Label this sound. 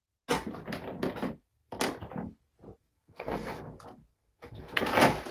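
handling noise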